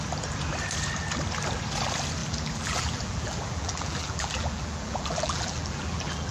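Water sloshing and light splashing, with scattered short clicks, as a hooked freshwater pomfret (pacu) is fought on a bent rod at the pond's surface, over a steady low hum.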